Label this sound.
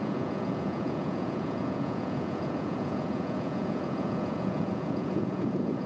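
truck engine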